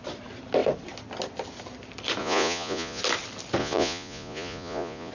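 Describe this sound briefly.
Plastic wrapping on a sealed trading-card box crinkling and tearing as it is handled and opened.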